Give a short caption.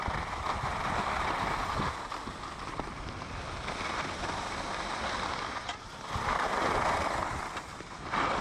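Skis sliding and scraping over groomed snow, the hiss swelling several times as the skier turns, with wind buffeting the microphone.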